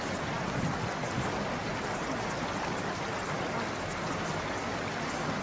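Steady water ambience of a cave: a constant wash of running water with scattered drips.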